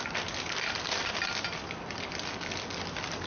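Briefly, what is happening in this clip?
Clear plastic parts bag crinkling and rustling as it is torn open and handled.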